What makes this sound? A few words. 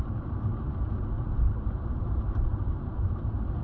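car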